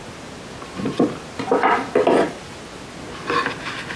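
A steel rule and clamps handled on a wooden shooting board: short scrapes and knocks in three small groups, the loudest just under two seconds in.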